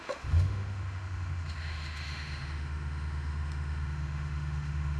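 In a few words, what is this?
engine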